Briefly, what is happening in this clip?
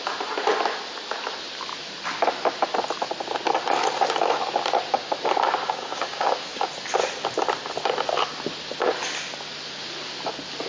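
Dog working a Trixie Chess plastic puzzle board with its nose and paws: quick clicks, knocks and rattles of plastic cones being tipped over and drawers being slid.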